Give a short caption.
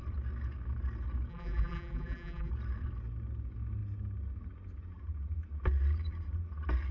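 Riding noise from a handlebar-mounted camera on a moving bicycle: a steady low rumble of wind and road vibration on the microphone, with scattered clicks and rattles.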